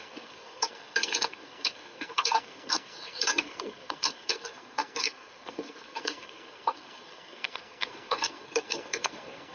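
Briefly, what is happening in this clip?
Metal wrench clicking and clinking on the bolt jaws of a homemade wood-lathe chuck as a beech blank is tightened in it, in irregular sharp clicks.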